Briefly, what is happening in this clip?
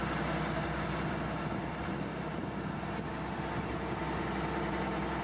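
Rice combine harvester engine running steadily, with the rushing hiss of threshed paddy grain pouring from its unloading spout into a sack.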